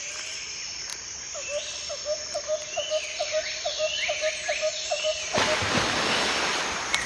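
Woodland ambience of birds calling: scattered high chirps, and one bird repeating a short note about four times a second for several seconds. A rustling hiss comes in about five and a half seconds in, with a few sharp clicks near the end.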